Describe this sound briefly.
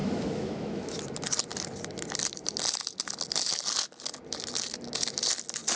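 Foil wrapper of a 2012 Bowman Sterling football card pack being torn open and crinkled by hand.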